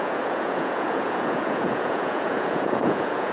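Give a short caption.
Steady rush of surf breaking on a sandy beach.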